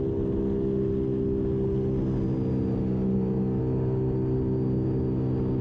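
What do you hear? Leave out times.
2021 Spark Evo personal watercraft running at a steady high throttle, its engine note holding level over rushing water spray.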